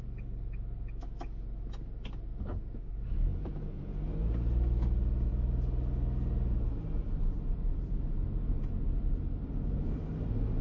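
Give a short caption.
Honda kei car on the move: its small 660 cc engine running under road and tyre noise, the engine note rising and dropping several times as it pulls and eases off.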